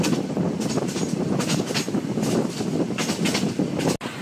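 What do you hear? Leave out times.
Yangon Circular Railway coach running along the track, its wheels clattering over rail joints with a steady rumble. Heard from an open window of the moving coach.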